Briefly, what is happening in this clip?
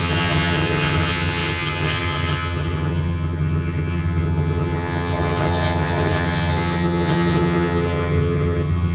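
Yamaha TMAX maxi-scooters' parallel-twin engines racing on a circuit.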